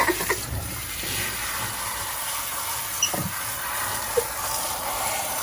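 Water from a kitchen sink's pull-down sprayer running steadily, a continuous hiss of spray splashing into the sink.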